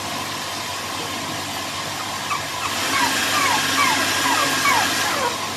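A run of short, high squeaks that slide down in pitch, about three a second, begin about halfway in over a steady hiss.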